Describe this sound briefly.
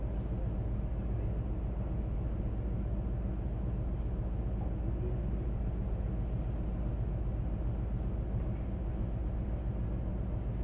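Steady low rumble and hum of a container ship underway, heard inside its enclosed bridge: the drone of the ship's engine and machinery.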